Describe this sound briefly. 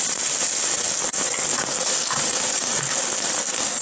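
Masala-marinated chicken pieces sizzling steadily as they fry in hot oil, while a steel spoon stirs them and now and then knocks against the pan.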